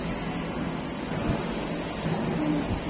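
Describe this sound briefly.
JFY CNC press brake running with a steady mechanical hum from its hydraulic drive while sheet-metal parts are bent, with a few short knocks spread through it.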